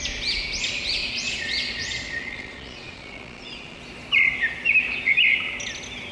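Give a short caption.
A small songbird chirping and trilling in repeated bursts of quick high notes.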